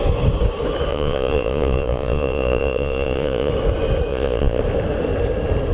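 Boosted Board Stealth electric skateboard running fast in hyper mode on asphalt: a steady rolling noise from the wheels with heavy wind buffeting on the microphone and a faint high whine over it.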